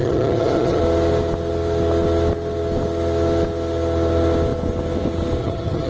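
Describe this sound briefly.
Small metal river boat's motor running steadily under way, a constant drone with a low hum beneath it, with wind buffeting the microphone.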